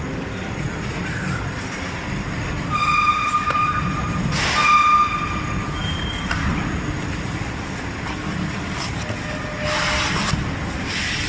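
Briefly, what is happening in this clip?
Mask cartoning and packaging machine running with a steady mechanical clatter and hum.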